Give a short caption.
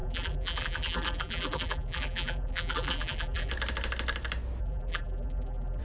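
Fast typing on a computer keyboard.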